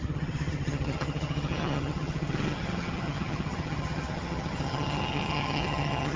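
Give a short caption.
Triumph Scrambler 400 X's single-cylinder engine running steadily under way, a dense, fast low pulse.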